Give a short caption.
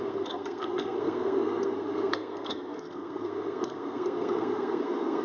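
Scattered clicks and clinks of a red steel C-clamp being handled and its screw turned against a wooden workbench edge, over a steady low hum of shop noise.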